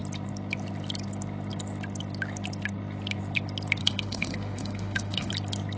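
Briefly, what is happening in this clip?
Aquarium air bubbler sending up a constant stream of bubbles that pop and drip at the surface, over the steady low hum of a vibrating fish-tank filter.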